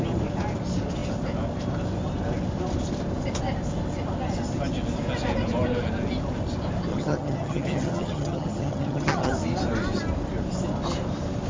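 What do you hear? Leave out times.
Inside a Class 220 Voyager diesel-electric train pulling away from a station.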